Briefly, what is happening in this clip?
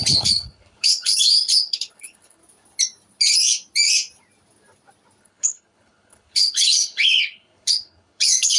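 Lovebirds chirping in repeated shrill bursts, some single sharp calls and some longer chattering runs, with short quiet gaps between them.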